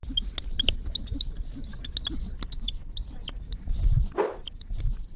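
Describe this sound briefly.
Marker pen drawing on a whiteboard.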